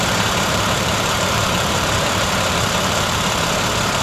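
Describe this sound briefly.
International box truck's diesel engine idling steadily.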